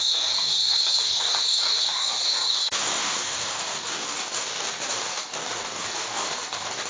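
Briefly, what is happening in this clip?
A string of firecrackers going off, popping in a rapid, continuous crackle.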